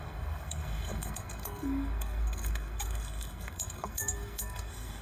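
A metal spoon stirring slime in a glass mixing bowl, clinking against the glass in a scatter of light ticks, with a couple of sharper clinks about three and a half to four and a half seconds in.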